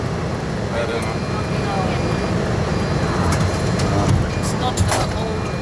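Car engine and tyre noise heard from inside a moving car's cabin, a steady low rumble, with a few short knocks in the second half.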